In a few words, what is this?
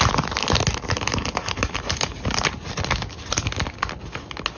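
plastic bag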